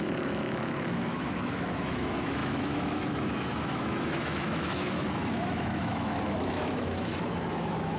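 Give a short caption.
Several V8 race car engines running together at speed in a steady, dense drone, with overlapping engine notes that rise and fall slightly as cars circle.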